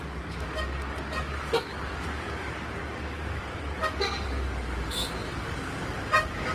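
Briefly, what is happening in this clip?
Street traffic: a steady low engine rumble with a few short car-horn toots.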